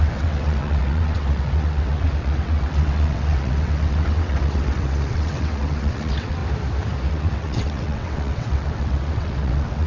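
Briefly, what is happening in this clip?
Strong wind buffeting the microphone: a steady, fluttering low rumble under an even hiss of moving air.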